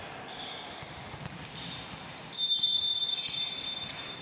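Referee's whistle blown once in a volleyball match: a loud, shrill tone lasting about a second and a half, starting just past the middle. Before it come a few dull thuds of the ball bounced on the hard court floor, all echoing in a large sports hall.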